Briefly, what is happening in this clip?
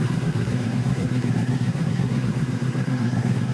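2009 Triumph Speedmaster's fuel-injected 865 cc parallel-twin running steadily at idle through stock 2008 pipes with bored-out baffles. This is its first run after winter, warming up.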